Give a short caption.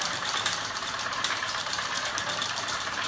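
Homemade electric-motor-driven crank-and-linkage flapping machine running at speed, its metal linkages and pivots making a fast, dense rattle of clicks.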